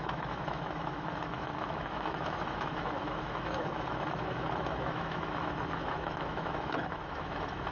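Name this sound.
rain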